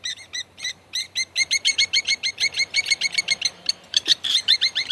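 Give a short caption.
Kiewiets (lapwings) making a racket of alarm calls at an intruder close to their nest and chick.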